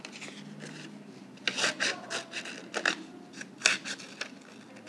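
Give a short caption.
Scissors snipping through paper in short runs of cuts separated by pauses, with the paper rustling and rubbing as it is turned and handled.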